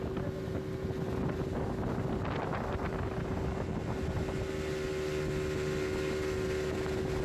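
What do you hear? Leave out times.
Speedboat engine running at a steady pitch while under way, with wind buffeting the microphone.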